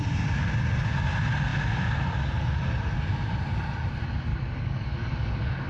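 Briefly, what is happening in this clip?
Twin turbofan engines of a Cessna Citation business jet whining as it lands and rolls out on the runway, the whine slowly falling in pitch.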